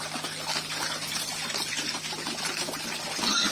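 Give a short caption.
Several pigs feeding from a tyre trough of wet mash, a steady mess of slurping, smacking and chewing.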